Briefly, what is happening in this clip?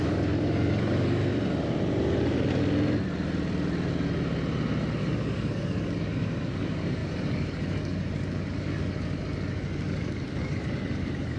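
Motorcycle engine running under way among a pack of motorcycles.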